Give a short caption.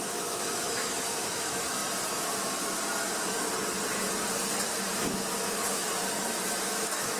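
Harz narrow-gauge Class 99 2-10-2T steam tank locomotive letting off steam in a loud, steady hiss, blowing from low down beside its wheels.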